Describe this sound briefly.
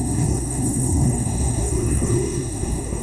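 Evening pond-side ambience.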